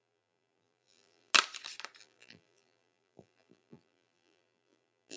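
Handling noise from a sneaker being moved about close to the microphone: a loud burst of crackling clicks about one and a half seconds in, then a few scattered single clicks and a shorter burst near the end.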